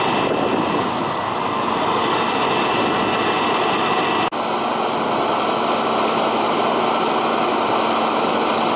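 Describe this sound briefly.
Fire engine's diesel engine running steadily with its pump engaged: a loud, even drone with a faint steady whine.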